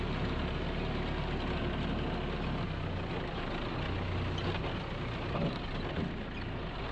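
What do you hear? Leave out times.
Compact farm tractor engine running steadily as the tractor is driven through tall grass.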